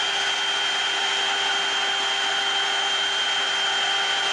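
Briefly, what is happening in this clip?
Fan-Tom lens cutting machine's three-phase induction motor spinning its cutter as it cuts the outline of a sunglasses mask lens: a steady high whine over the hiss of the cut.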